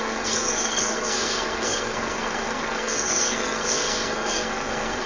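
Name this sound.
osprey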